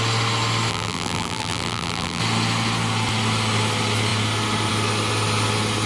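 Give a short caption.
John Deere 6930 tractor's six-cylinder diesel engine running steadily under load, driving a Kuhn FC3525DF front-mounted disc mower-conditioner that is cutting tall rye.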